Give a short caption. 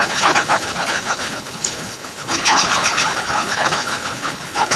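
Coloured pencil shading on the paper of a colouring book: faint, scratchy back-and-forth strokes.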